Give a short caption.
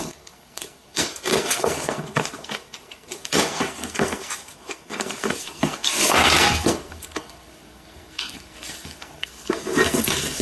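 Handling noises from unpacking on a glass-topped table: plastic drink bottles and a cardboard box being picked up, set down and opened, with knocks, clinks and rustling.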